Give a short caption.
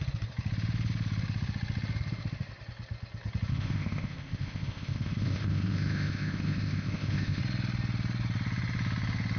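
Royal Enfield Himalayan's single-cylinder engine working on a rough trail.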